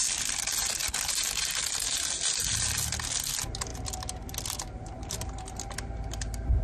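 Plastic food wrapper crinkling as it is handled and opened, dense crackling for about the first three and a half seconds, then sparser and quieter.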